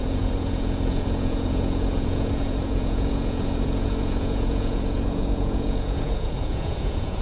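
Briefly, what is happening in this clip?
Motorcycle engine running steadily at cruising speed, with wind and road noise rushing over the handlebar-mounted microphone.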